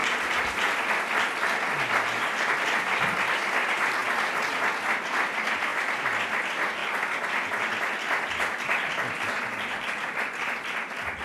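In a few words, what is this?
applause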